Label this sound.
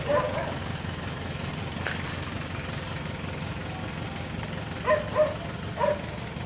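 dog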